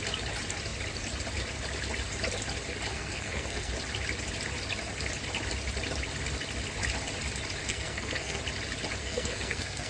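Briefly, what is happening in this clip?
Steady trickle of running water in a koi pond.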